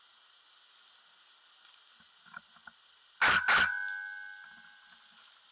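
Two loud, sharp bangs about a quarter second apart, a little past halfway, followed by a ringing tone that fades over about two seconds.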